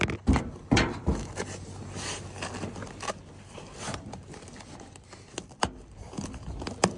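Irregular clicks, snaps and scrapes of an Alpinestars motocross boot being buckled up, its buckles catching and the boot knocking on a plastic truck tailgate.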